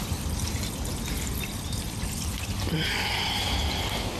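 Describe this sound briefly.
Small pond fountain jet splashing and trickling back into a garden pond, a light, steady water sound.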